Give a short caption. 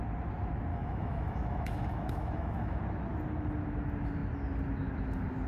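Steady rumble of traffic on the elevated roadway overhead.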